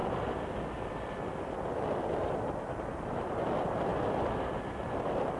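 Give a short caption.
Slow Flyer 1400 radio-controlled model plane in powered flight, heard from its onboard camera: a loud, steady rush of propeller and airflow noise, with a faint high motor whine coming and going.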